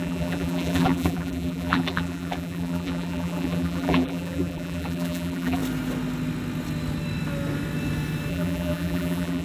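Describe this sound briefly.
JCB backhoe loader's diesel engine running under load as its backhoe arm digs and churns wet clay, with a constant whine over the engine. A few sharp clanks from the bucket and arm.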